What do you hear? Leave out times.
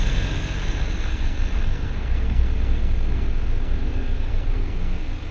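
Paramotor engine and propeller droning steadily in flight, heard from the pilot's harness.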